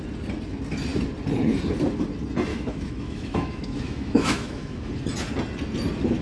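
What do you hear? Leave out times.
Pakistan Railways passenger coaches rolling past during a shunting move, being backed along the station track: a steady rumble with irregular sharp clicks of wheels passing over rail joints.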